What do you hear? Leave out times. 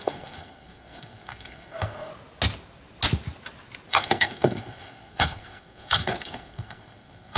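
Fixed-blade hunting knife with a Böhler N690 steel blade chopping through a thin branch on a wooden tree stump.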